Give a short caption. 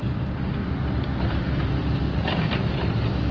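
Takeuchi TB2150 excavator's diesel engine running steadily under load while it digs and swings wet mud.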